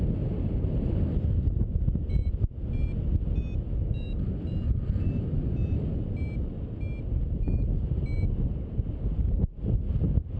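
Wind buffeting the microphone in flight, with a paragliding variometer beeping: short pitched beeps about twice a second from about two seconds in until near the end, the pitch stepping up and down. This is the variometer's climb tone, the sign of the glider rising in lift.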